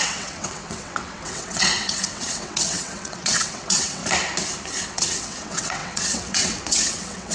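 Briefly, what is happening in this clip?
Plastic spoon clacking and scraping against a ceramic bowl as diced raw potato, carrot and beef are stirred and tossed.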